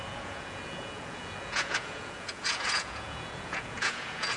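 Several short metallic clicks and knocks from a long wrench bar and tools worked against the fittings of a marine diesel's high-pressure fuel pump, the loudest about four seconds in. A steady machinery hum carries on underneath.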